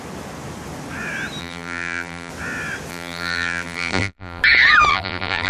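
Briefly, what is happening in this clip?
Bird calls over an outdoor background: a few rising-and-falling whistled calls and a run of four caw-like calls.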